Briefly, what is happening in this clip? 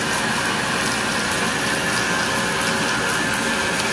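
Vacuum cleaner running steadily through its hose and curved handle, with a steady motor whine and a scatter of quick clicks and rattles as small plastic beads are sucked up the hose.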